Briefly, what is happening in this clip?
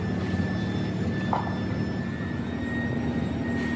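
Steady drone of running foundry machinery with a thin, steady high whine.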